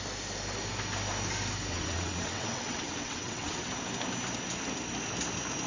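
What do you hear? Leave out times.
Automatic tubular fabric spreading machine running as it travels along the cutting table laying fabric: a steady machine noise.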